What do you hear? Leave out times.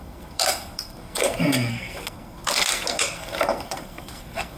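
Hands working on a stripped motorcycle engine.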